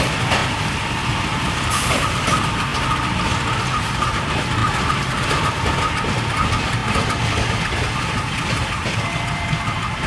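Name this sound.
train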